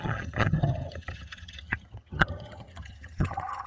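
Underwater sound from a spearfisher's dive camera: irregular clicks and knocks over water noise, with a sharp knock about two and a half seconds in.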